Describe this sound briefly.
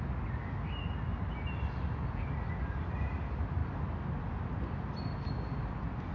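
Outdoor ambience: a steady low rumble.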